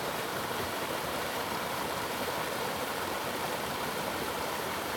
sound of the river
Zoom H2n MS+XY +Spatial audio
Puli Township, 水上巷